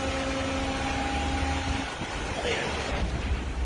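Low rumble of wind buffeting the microphone, with a steady droning hum for the first two seconds that then drops away. A sudden thump stands out about three seconds in.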